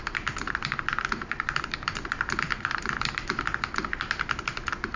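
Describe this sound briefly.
Continuous fast typing on a Gamakay 87 mechanical keyboard fitted with TTC Orange linear switches lubed with Krytox 205g0: a dense stream of key clacks, broken only by a couple of brief pauses.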